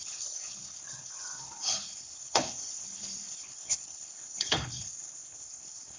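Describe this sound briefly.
Corn fries deep-frying in hot oil, a steady sizzle. About six sharp clinks of cookware are spread through it.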